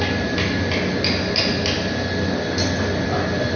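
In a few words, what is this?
brake parts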